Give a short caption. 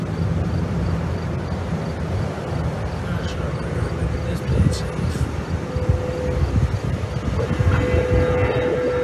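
Jet airliner flying past in the distance.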